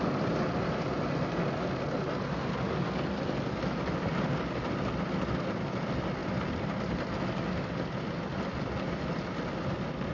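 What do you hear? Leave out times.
Heavy rain on a car, heard from inside the cabin with the engine running: a steady, even rushing noise.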